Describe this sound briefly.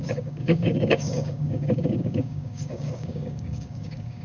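A fine-toothed hand saw rasps through a wooden lure blank held in a lathe, over a steady low hum.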